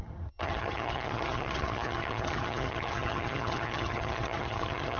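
Hot oil sizzling and crackling with many fine pops, as in deep-frying, cutting in abruptly about half a second in, with a low hum underneath.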